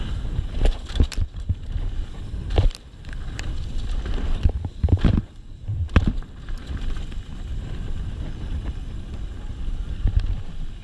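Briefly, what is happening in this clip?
Mountain bike descending a rough dirt downhill trail fast. Wind buffets the camera microphone, the tyres rumble over dirt and rocks, and the bike gives frequent rattling knocks over the bumps.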